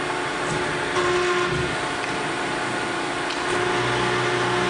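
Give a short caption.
Cincinnati Autoshape 175-ton hydraulic press brake running.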